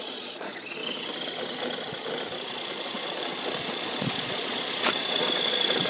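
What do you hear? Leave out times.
Electric motor and gear drivetrain of an Axial SCX10 RC scale crawler whining steadily as it drives, over a rough rolling noise.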